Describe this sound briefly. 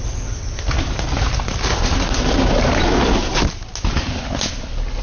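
Downhill mountain bike riding a dirt trail: rushing tyre and wind noise that builds.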